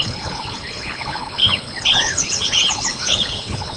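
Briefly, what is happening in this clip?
Small birds chirping and calling in quick, short, high notes, over a steady high-pitched hum.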